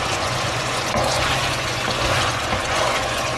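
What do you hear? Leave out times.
Chicken liver, gizzard and heart adobo sizzling and bubbling in its oily sauce in a pan.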